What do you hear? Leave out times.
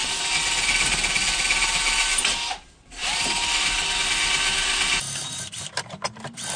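Handheld power tool running in long spells that stop and start several times, working rust off a motorcycle's stainless steel exhaust header pipes.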